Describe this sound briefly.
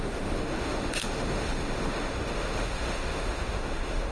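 Sea surf, a steady even wash of waves.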